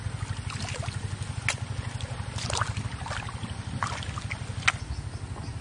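A small engine running steadily with a fast, even pulse, under irregular splashes and squelches of hands and boots working in a muddy, water-filled ditch.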